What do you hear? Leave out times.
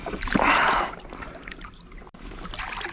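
Hooked bass splashing and thrashing at the water surface while it is played on the line, in several separate bursts.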